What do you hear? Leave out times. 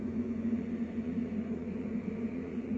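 Tuned Yamaha RX King's 135 cc two-stroke single-cylinder engine idling steadily through its under-slung expansion-chamber exhaust, an even hum with rapid pulsing beneath it.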